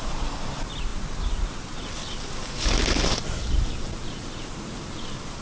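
Indian ringneck parakeet's wings flapping in one short rustling burst about two and a half seconds in, as the bird takes off.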